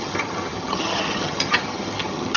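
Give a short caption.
A brake caliper's steel spring clip clicking and ticking against the caliper as it is pushed and levered into place by hand.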